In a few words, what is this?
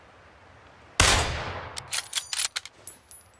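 bangs and animal calls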